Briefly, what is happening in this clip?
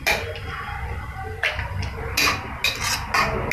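A metal spoon stirring cooking greens in a stainless steel kadai, clinking and scraping against the pan many times, with some liquid sloshing.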